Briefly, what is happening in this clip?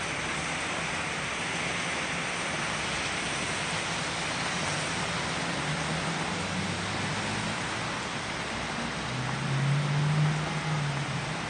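Heavy rain pouring onto a flooded street and a patio umbrella, a steady hiss of falling and splashing water.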